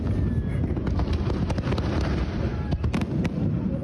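Fireworks display: a continuous heavy rumble of shell launches and bursts, with sharp cracks several times and a few faint whistles from rising shells.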